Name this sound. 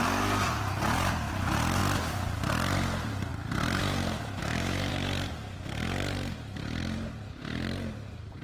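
ATV engine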